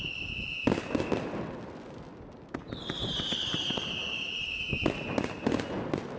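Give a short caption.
Fireworks display.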